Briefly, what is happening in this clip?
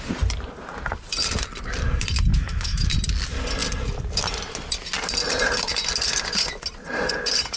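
Climbing hardware (carabiners, quickdraws and cams on a rack) clinking and jangling, with body and clothing scraping against sandstone as a climber squeezes up a chimney crack.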